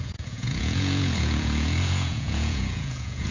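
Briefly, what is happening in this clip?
Single-cylinder motorcycle engine being ridden hard over rough dirt, its revs rising and falling again and again.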